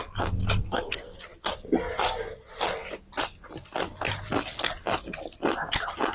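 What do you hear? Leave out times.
Close-miked mouth sounds of eating fried pork, rice and raw leafy greens: irregular chewing and crunching.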